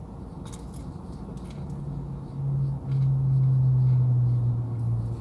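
Chewing a bite of crispy fried chicken tender, with scattered small crunches and clicks over a low background hum. From about a second in, a louder low steady hum, falling slightly in pitch, runs for about four seconds.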